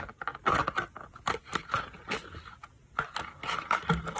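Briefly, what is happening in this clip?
Fishing jig's packaging being torn and pried open by hand.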